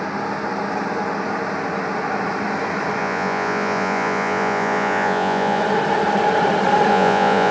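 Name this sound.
freight train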